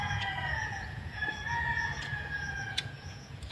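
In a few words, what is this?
rooster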